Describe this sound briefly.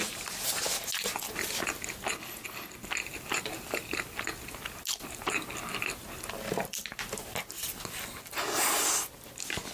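Chewing and biting a soft bread roll filled with mashed-potato salad, with a dense run of small mouth clicks and a few louder bites.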